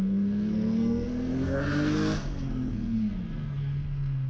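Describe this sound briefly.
Turbocharged 2JZ-GTE straight-six with a Blitz Nur-spec exhaust, heard from inside the cabin, pulling under acceleration.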